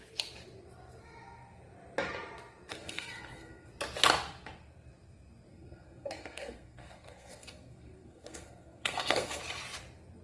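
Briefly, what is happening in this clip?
Cardboard packaging, a plug-in charger and a cable being handled: scattered rustles and clicks.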